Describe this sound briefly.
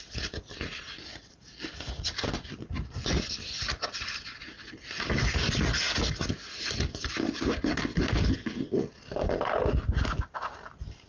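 Paperback book being handled.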